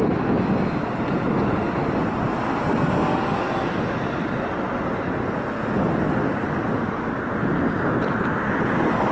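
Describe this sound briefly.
Road traffic on a city street: a steady rumble and hiss of cars going by, with wind on the microphone.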